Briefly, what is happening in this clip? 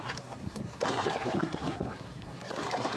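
Water lapping and splashing around a small pontoon fishing boat, with wind buffeting the microphone and scattered irregular clicks and spatters.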